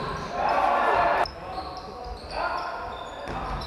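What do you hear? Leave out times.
Basketball game play in a large gym hall: a ball bouncing on a wooden court with intermittent impacts, and players' voices shouting across the hall.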